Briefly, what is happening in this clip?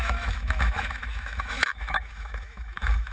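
Splashing water and loud, irregular knocking and rubbing of a landing net and its metal handle as a hooked fish, a spring chinook salmon, is netted and lifted into a boat.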